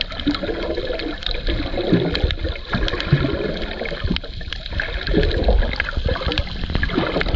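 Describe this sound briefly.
Underwater sound picked up by a camera held below the surface while snorkelling: muffled water movement and gurgling, with irregular faint crackles.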